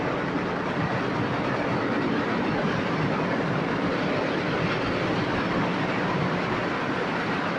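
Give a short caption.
Industrial laser fabric-cutting machine running: a loud, steady mechanical noise with a low hum.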